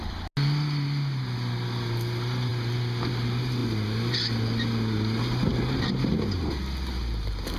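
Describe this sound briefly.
Off-road truck's engine running hard under throttle as it crawls through a muddy creek hole.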